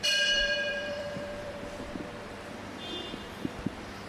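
A bell struck once, ringing out and fading over about two seconds. A fainter ring follows about three seconds in, then two small knocks near the end.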